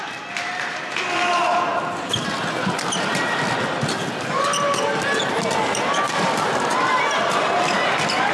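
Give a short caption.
Live court sound of a badminton doubles match in a large hall: rackets striking the shuttlecock, shoes squeaking and stamping on the court floor, and players' voices.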